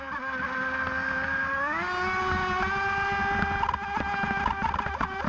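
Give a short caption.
Brushless electric motor of a Hobbyking Ariane2 mono-hull RC racing boat, a high whine with many overtones.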